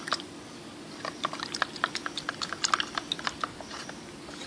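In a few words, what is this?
stirring stick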